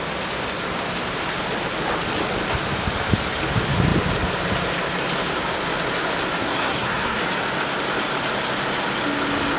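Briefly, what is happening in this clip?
Mercedes-Benz Sprinter tractor unit's engine running steadily at low revs as it slowly moves a semi-trailer, with a few faint low knocks.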